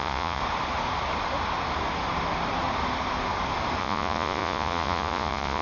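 Steady rushing of flowing creek water, an even hiss with no separate events.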